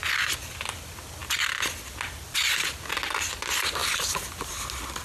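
Paper pages of a hardcover picture book being flipped: a string of short, faint rustles as several pages turn.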